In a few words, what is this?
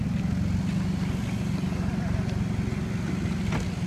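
boat engine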